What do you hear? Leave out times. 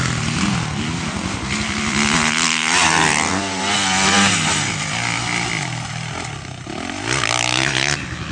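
Motocross bike engine revving up and down as the bike is ridden around a dirt track.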